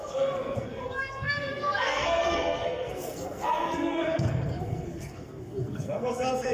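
Voices calling out across a large indoor sports hall, echoing in the space, with a louder shout near the end.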